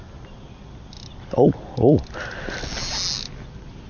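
Fishing reel giving out a steady high buzz for about a second as line is pulled off: a fish has taken a bait.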